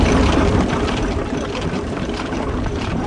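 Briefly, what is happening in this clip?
Heavy coal-mining machinery running at a mechanized coalface.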